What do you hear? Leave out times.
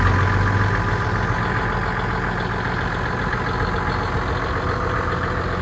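A 1991 Toyota Coaster's 4.2-litre six-cylinder turbo diesel idling steadily.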